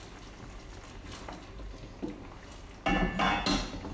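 Chicken stock poured faintly into the curry pan, then about three seconds in a burst of pot-and-pan clatter, four sharp knocks, as a saucepan is set down on the gas hob's grate and a wooden spatula stirs and scrapes the curry in its pan.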